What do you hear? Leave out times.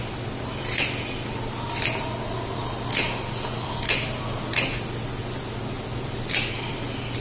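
Small sewing scissors snipping notches into the seam allowance of stitched fabric around its curves, so the seam can turn smoothly.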